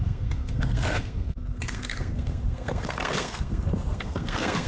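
Utility knife slitting the packing tape of a cardboard shipping box, then the cardboard flaps being pulled open, scraping and rustling in several short bursts about one, three and four and a half seconds in.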